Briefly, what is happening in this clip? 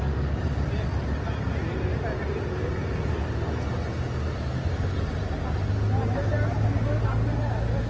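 Busy city-street traffic with buses close by.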